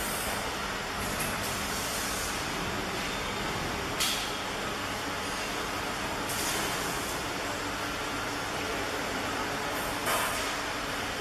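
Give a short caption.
Horizontal flow-wrap packaging machines running: a steady mechanical din, with short high hisses now and then.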